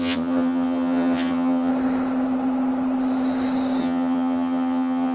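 Suburban NT-16SEQ propane furnace's blower fan kicking on with a few clicks, then running with a steady hum.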